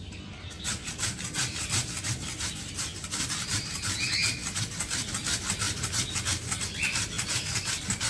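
A carrot being grated on a metal hand grater: a steady run of scraping, rasping strokes that starts about half a second in.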